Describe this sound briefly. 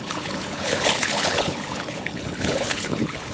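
Sea water lapping and trickling among seawall riprap rocks, with scattered clicks and knocks of footsteps on the rocks.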